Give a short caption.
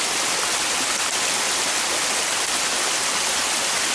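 Small waterfall on a rocky mountain stream, water splashing steadily over the rocks in an even, unbroken rush.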